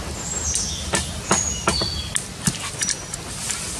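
Wooden pestle pounding a wet chili-and-herb paste in a mortar: a run of sharp knocks, about two to three a second, unevenly spaced.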